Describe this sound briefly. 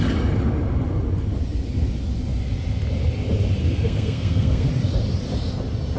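Tram running on rails.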